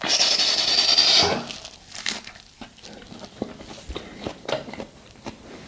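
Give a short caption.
Close-miked eating of a fajita beef taco.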